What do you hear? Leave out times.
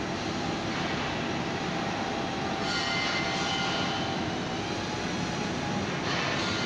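Flytec T18 mini quadcopter's small motors and propellers buzzing steadily in flight.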